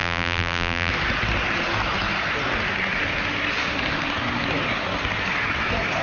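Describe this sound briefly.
Running noise of an HO scale model train on KATO Unitrack, heard from a camera riding on it.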